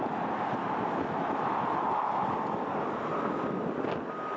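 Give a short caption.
Steady jet-engine rush from a taxiing Boeing 777F freighter's GE90 engines at low thrust, mixed with wind buffeting the microphone.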